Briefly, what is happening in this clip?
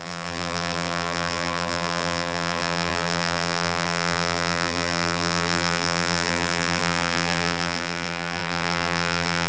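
New Holland T4.95 tractor's diesel engine running steadily at idle, a constant low hum under an even noisy drone.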